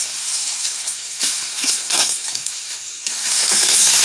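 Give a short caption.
Pole-mounted blade chopping into oil palm frond bases.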